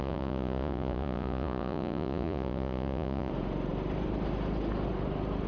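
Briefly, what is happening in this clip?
Go-kart engines running steadily as the karts race, heard from on board one of them.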